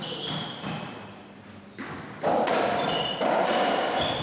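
A racketball ball thudding as it bounces on the wooden floor and strikes the walls of a squash court, each hit echoing, loudest from about two seconds in. A few short high squeaks, like court shoes on the floor, come in the first second.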